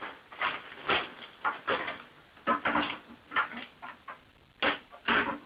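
Snack packets and small objects being handled on a table: a dozen or so short, irregular rustles and knocks, faint.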